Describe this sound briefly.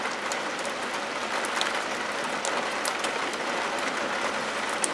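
Steady rain falling on window glass: an even hiss made of many small drop ticks.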